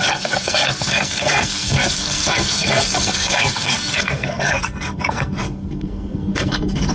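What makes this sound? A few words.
spatula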